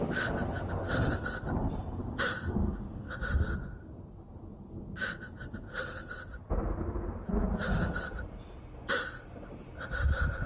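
A person breathing in short, uneven breaths in and out, roughly one a second, often in pairs. A dull thump comes near the end.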